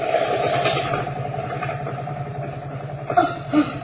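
A vehicle engine running steadily, a low hum with a fast, even pulse.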